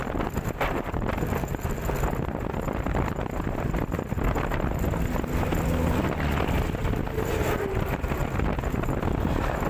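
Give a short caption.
Typhoon wind blowing hard and buffeting the microphone: a loud, continuous rush of noise, heaviest in the low end.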